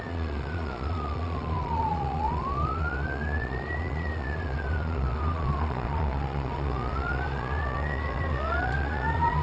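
Fire engine siren in a slow wail, its pitch sweeping down and up about every two seconds, with a second wailing tone joining near the end. In the last second and a half a mechanical Q siren winds up, its tone climbing steadily, over a constant low rumble.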